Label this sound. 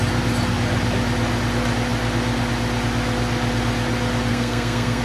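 machine hum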